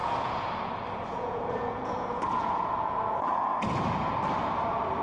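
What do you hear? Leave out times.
Racquetball play in an enclosed court: the sharp smack of the ball off racquets, walls and floor again and again, each hit echoing around the court. Short high squeaks of sneakers on the hardwood floor come between the hits.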